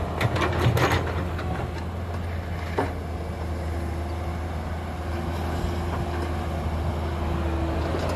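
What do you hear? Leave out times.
Caterpillar excavator's diesel engine running as the machine digs soil, with a steady whine that dips in pitch now and then. Scattered knocks and clanks come from the bucket working the ground.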